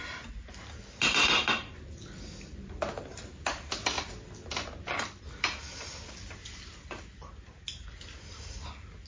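Wooden spoons and chopsticks clattering and scraping against a stainless steel mixing bowl as bibimbap is stirred. There is a loud rattling burst about half a second in, then scattered clinks.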